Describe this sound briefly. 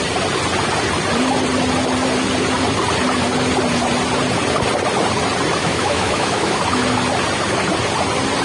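Swift water rushing steadily along a concrete irrigation channel.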